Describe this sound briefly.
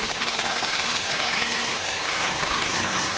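Diesel tractor engine running steadily on an 80% jatropha biodiesel blend, a continuous loud engine note with no speech over it.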